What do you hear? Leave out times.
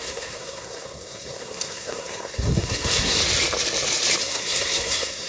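A cow being hand-milked into a plastic bucket.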